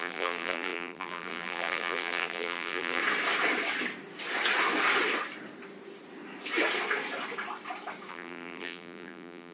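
Fabric rustling as a child's gown of net cloth with a cloth lining is handled and turned over. It comes in several swells, the loudest about four to five and a half seconds in, then fades toward the end.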